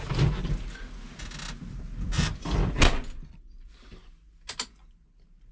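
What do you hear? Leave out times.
Clunks, knocks and rattles of climbing the steps into a Kubota M135GX tractor cab and pulling the door shut.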